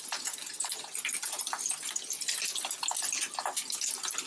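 Beef burger patties frying in their grease on a flat griddle, sizzling with irregular small pops and crackles.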